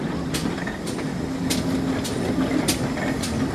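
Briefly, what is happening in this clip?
GWR 0-6-0 steam locomotive No 3205 approaching slowly with its coaches.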